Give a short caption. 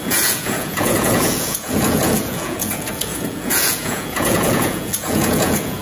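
Automatic wire cutting and terminal crimping machine running through its cycle.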